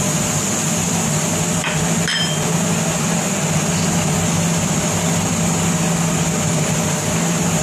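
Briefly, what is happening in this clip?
Steady hiss over a low hum.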